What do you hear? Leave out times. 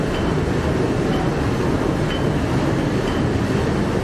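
Engine-room din of a Liberty ship's triple-expansion steam engine running at full speed: a loud, steady mechanical clatter and rush.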